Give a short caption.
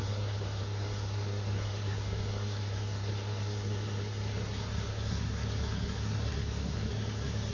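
CFMoto ZForce 950 side-by-side's V-twin engine running steadily while the machine drives along, heard from inside the cab.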